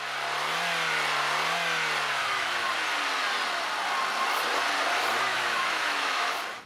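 Volkswagen 1.6 SR four-cylinder petrol engine being revved: the pitch climbs, falls back toward idle around the middle, climbs again, then drops. The sound cuts off suddenly near the end.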